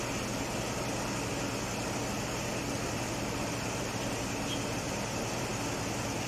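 Mazda CX-9's engine idling steadily with its air conditioning running while refrigerant is charged in through a gauge set, a constant even hum.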